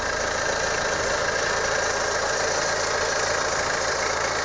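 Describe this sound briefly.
BMW 120d's four-cylinder turbodiesel idling steadily.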